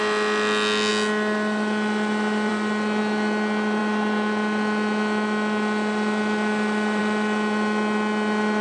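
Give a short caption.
Spindle moulder running with a large 100 mm profile cutter, a steady pitched hum, as a curved laminated poplar cornice is fed by hand past the cutter.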